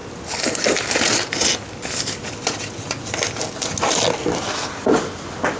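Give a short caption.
Handling noises at a workbench.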